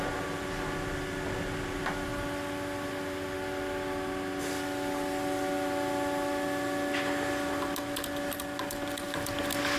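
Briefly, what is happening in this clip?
A steady drone of several held tones with scattered light clicks.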